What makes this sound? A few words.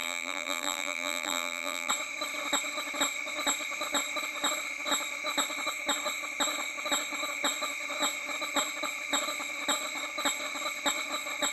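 fruit bat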